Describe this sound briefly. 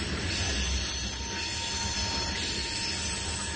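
Norfolk Southern freight train rolling past, its cars giving a continuous rumble with a high, steady squeal of steel wheels on the rails over it.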